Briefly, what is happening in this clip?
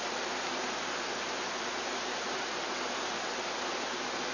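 Waterfall and mountain stream rushing over rock: a steady, even hiss of white water.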